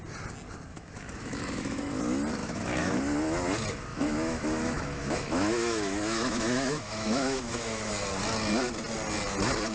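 Yamaha two-stroke motocross bike's engine, heard close up, revving up and dropping back again and again as the rider accelerates, shifts and rolls off the throttle over a run of small double jumps. It is quieter for the first second or two, then the revs climb and fall every second or so.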